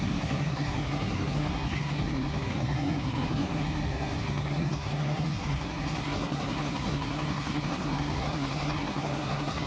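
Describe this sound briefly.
Mobile rice mill running steadily under load: the engine drives a Yanmar HW60 husker and a Daichi N70 polisher while paddy passes through, giving an even machine hum with a strong low drone.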